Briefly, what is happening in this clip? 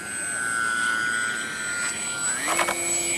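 Whine of an electric RC glider's 2212 2200kv brushless motor and 6x4.5 propeller in flight, with a thin steady high whine alongside.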